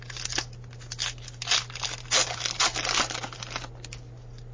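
Trading card pack wrapper being torn open and crinkled by hand: a run of sharp, crackly rips and rustles, loudest a little past the middle, dying away before the end.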